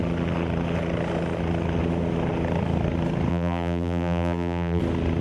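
Helicopter running steadily: a continuous drone of several held tones under a rushing noise.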